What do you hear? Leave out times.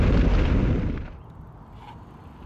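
Wind buffeting an action camera's microphone, with the tyre rumble of a mountain bike ridden fast along a trail.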